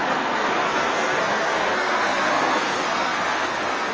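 Steady hiss of road traffic, with no single vehicle standing out.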